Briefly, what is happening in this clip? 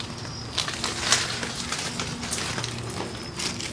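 Footsteps on pavement and rubbing noise from the handheld recorder.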